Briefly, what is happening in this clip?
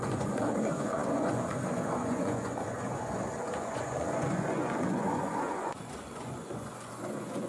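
Hornby Railroad GWR Holden 101 class OO-gauge 0-4-0 model locomotive running on track: its small electric motor and gears whirring, with a few clicks from the wheels on the rails.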